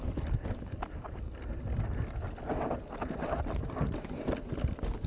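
Mountain bike riding a rough single-track trail: steady tyre rumble with frequent rattling clicks and knocks from the bike, and wind buffeting the microphone.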